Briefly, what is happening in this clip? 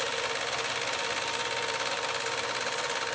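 Film projector running: a steady mechanical whirring with a thin steady tone through it, and no voices.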